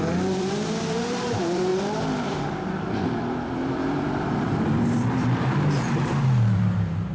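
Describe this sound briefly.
McLaren twin-turbo V8 supercars revving and accelerating hard in a run of short clips, the engine note climbing steeply and dropping back several times as they pull away. A few sharp exhaust cracks come in among the revs.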